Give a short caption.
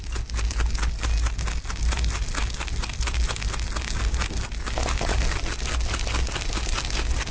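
Rabbits chewing fresh grass leaves, a fast continuous crunching of many small clicks over a steady low rumble.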